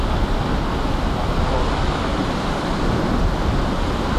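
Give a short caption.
Heavy surf crashing and churning in a narrow limestone sea-cliff inlet.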